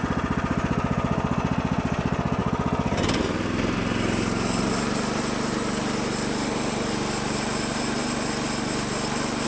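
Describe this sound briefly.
Gas engine of a Woodland Mills HM126 portable band sawmill running at a low, steady speed.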